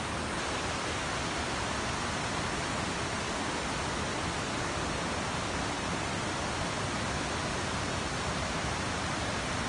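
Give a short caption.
Steady rushing of cascading water from waterfalls and pool cascades, an even roar with no rhythm.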